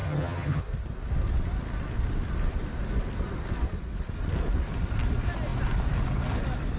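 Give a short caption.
Wind and road noise on the camera microphone of a moving electric trike, a steady low rumble, with people's voices along the street behind it.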